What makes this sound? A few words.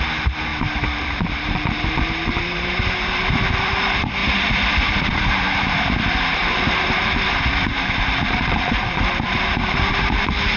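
motorcycle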